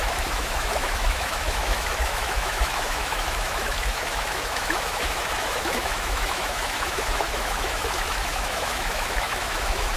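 Mountain stream flowing steadily: an even wash of water noise with a low rumble underneath.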